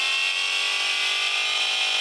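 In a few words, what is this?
electric motor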